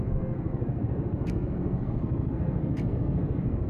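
Suzuki Raider underbone motorcycle's engine running steadily, a low rumble close by. A sharp faint tick comes twice, about a second and a half apart.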